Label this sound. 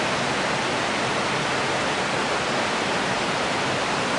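rushing noise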